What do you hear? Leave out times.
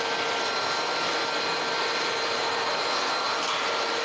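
Canister vacuum cleaner running steadily: a constant loud rush of motor and suction with a steady hum.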